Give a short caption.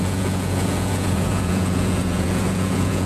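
A Kubota combine harvester's diesel engine and threshing machinery running steadily while harvesting, with a constant low hum.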